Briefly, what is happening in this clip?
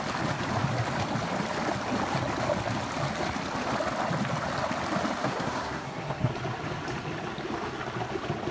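Small forest creek rushing over a fallen log and through a riffle.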